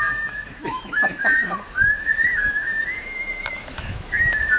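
Whistling: long, wavering high notes that slide up and down in small steps, at times two notes sounding together, with a few short breaks.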